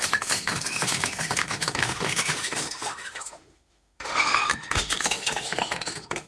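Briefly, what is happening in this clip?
Glass bottles tumbling down concrete stairs and shattering: clusters of sharp impacts, breaking glass and clinking shards. This repeats in about six separate drops, each cut off abruptly.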